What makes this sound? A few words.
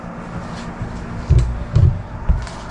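thumps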